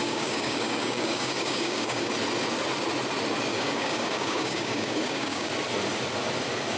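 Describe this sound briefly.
Passenger coaches of a Taiwan Railways train passing close by, a steady rush and rumble of steel wheels on the rails.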